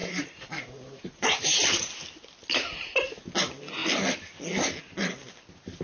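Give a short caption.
A Pomeranian and a pit bull play-fighting, growling in short repeated bursts.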